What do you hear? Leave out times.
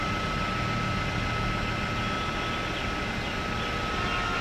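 Hydraulic power pack of a vehicle tail-lift running with a steady hum and a thin high whine.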